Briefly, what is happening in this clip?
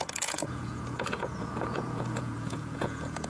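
A Phillips screwdriver undoing a car door-panel screw through a hole in the plastic trim, with irregular small clicks, ticks and scrapes of metal against plastic.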